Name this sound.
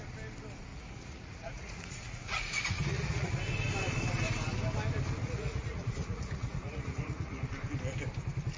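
engine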